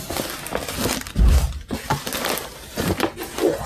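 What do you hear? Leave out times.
Crinkling and rustling as a large rolled diamond painting canvas and its paper backing are handled and rolled by hand.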